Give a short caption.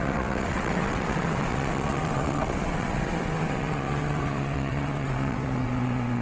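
Motorcycle engine with wind rushing past a helmet camera.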